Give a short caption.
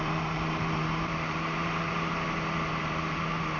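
Airboat engine and air propeller running steadily under way, a loud continuous drone holding one steady pitch.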